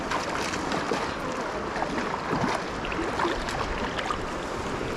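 River current swirling and lapping close to the bank, with light splashing from the hooked steelhead thrashing at the surface.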